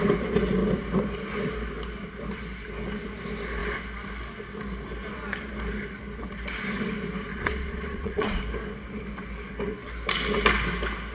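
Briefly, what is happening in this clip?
Hockey skates scraping and carving on ice close by.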